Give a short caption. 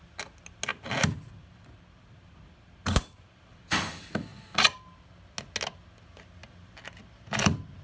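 Rivets being set into an aluminium window frame with a rivet tool.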